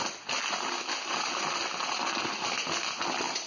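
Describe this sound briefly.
Newspaper packing rustling and crinkling as hands unwrap a small diecast toy vehicle from it.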